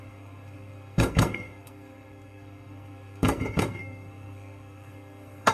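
A spatula knocking and scraping against a ceramic slow-cooker crock of hot-process soap batter, in three short clatters about two seconds apart, some with a brief ring. A steady low hum runs underneath.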